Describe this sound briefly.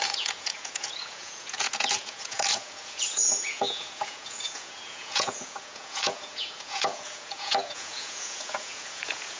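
Knocks of a cleaver chopping vegetables, a carrot among them, on a wooden surface.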